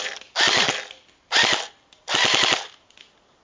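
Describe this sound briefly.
Double Bell BY-806 AR-style electric airsoft gun firing about nine short full-auto bursts in a row, each a quick rattle of a few shots. The bursts show that BBs are feeding from its original high-capacity magazine.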